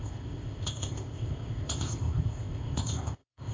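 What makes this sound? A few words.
computer mouse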